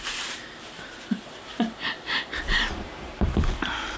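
A few light knocks and taps as a small clear plastic paint-mixing cup is handled on a cloth-covered table, with a heavier low thump near the end.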